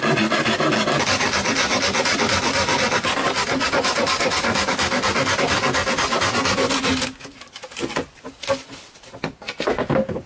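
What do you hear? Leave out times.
Hand saw cutting green bamboo. A few scattered knocks and scrapes come first.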